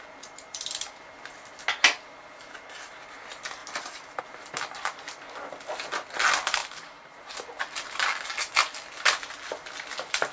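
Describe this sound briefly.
Clear plastic shrink wrap on a cardboard box being slit with a craft knife and peeled off: crinkling and rustling with scattered clicks and taps.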